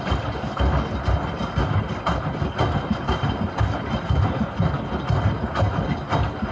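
Miele W2573 front-loading washing machine tumbling a load of wet microfiber cloths in the first rinse: the laundry sloshes and drops in the water-filled drum with soft thuds about twice a second, over a faint steady high whine.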